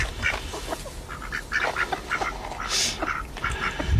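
Mallard ducks quacking faintly, a string of short, separate quacks.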